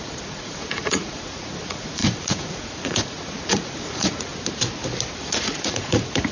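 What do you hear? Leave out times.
Steel lock pick and tension wrench working the pins in the keyway of a brass Lockwood 120N padlock: small, irregular metallic clicks and ticks, a few sharper than the rest.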